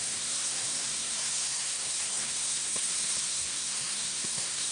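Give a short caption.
Angelon optical bean color sorter running as it sorts red beans: a steady, even hiss with no breaks.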